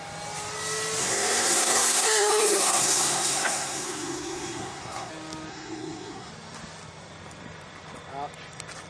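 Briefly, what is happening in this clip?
Electric motors of ParkZone RC model planes whining overhead, their pitch gliding up and down.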